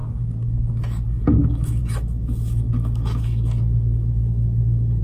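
Paper craft pieces and a popsicle stick handled on a tabletop: rustling and light taps, with one sharp knock about one and a half seconds in, over a steady low hum.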